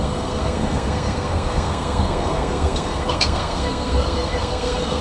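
Tram running slowly on street track, heard from inside at the front: a steady low rumble with a few faint high ticks and a brief squeak about three and a half seconds in.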